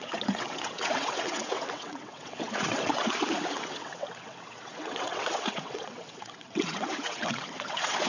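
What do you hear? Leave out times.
Fast, shallow river water rushing close by, with splashing from a hooked coho salmon thrashing in the shallows as it is brought to the bank. The sound comes and goes in louder surges.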